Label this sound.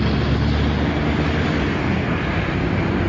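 jet airliner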